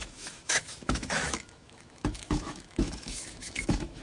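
Glass wine bottles knocking and scraping against the cardboard dividers of a wine case as one is pulled out: a run of short knocks and scrapes.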